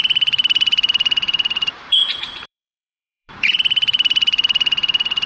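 Squirrel chattering call: a rapid, high-pitched pulsing trill lasting nearly two seconds, ending in a few short chirps. The call is heard twice, the second starting a little past halfway.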